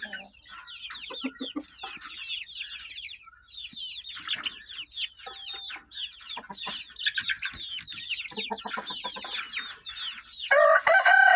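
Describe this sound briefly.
Backyard chickens: constant high chirping and clucking from the flock.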